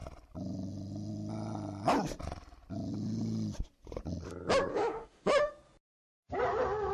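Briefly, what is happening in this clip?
Dogs growling and barking in a string of spliced recordings: long growls broken by sharp single barks.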